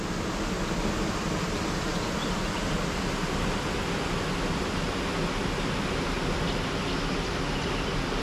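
Small waterfall cascading into a gorge pool: a steady, even rush of falling water.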